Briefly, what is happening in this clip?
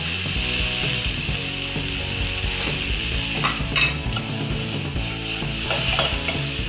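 Chicken, chopped greens and bean sprouts sizzling steadily in a hot wok as they are stir-fried with a wooden spatula.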